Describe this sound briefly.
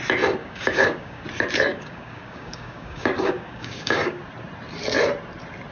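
Kitchen knife chopping green pepper on a wooden cutting board: the blade knocks against the board in irregular clusters of two or three strokes, with short pauses between.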